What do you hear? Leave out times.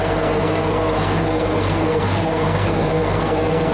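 MTZ-50 tractor's four-cylinder diesel engine running steadily under way, heard from inside the cab.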